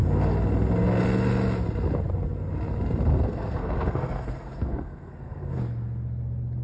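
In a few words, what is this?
truck exhaust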